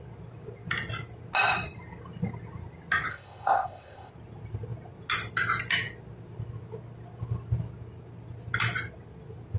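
Metal spoon clinking against a glass bowl as yogurt is spooned on: about nine short, irregular clinks, the loudest about one and a half seconds in.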